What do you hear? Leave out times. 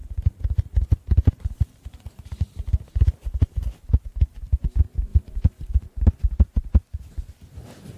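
A soft white fluffy object rubbed, squeezed and brushed directly against the microphones as an ASMR trigger.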